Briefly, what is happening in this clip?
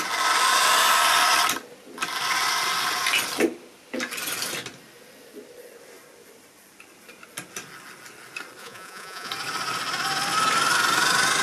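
Model railway goods train running on the track: a small electric locomotive motor whirring and the wagons' wheels rattling on the rails. It comes in stop-start stretches with abrupt gaps.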